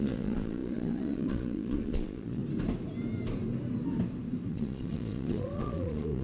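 Scenic Railway carriage running down its steeply inclined track: a continuous low rumble of the car on the rails with scattered clicks.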